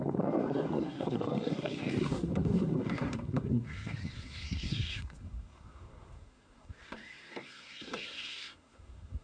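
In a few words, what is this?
fishing reel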